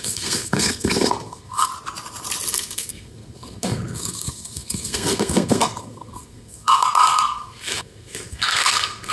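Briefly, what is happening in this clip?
Small plastic slime pots being handled and opened, and slime being pulled out of them with sticky crackling and tearing noises, in several separate bursts.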